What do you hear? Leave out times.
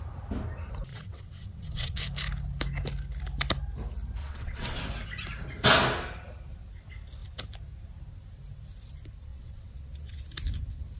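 Paper and tape being handled: scattered small crinkles, clicks and rustles.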